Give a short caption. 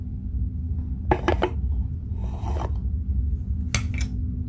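Metal fork clicking and scraping against a plate in a few short, separate strokes.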